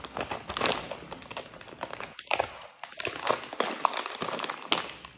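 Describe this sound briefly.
Plastic instant-noodle packet crinkling and rustling in irregular bursts as a baby monkey handles and pulls at it, with some crunching.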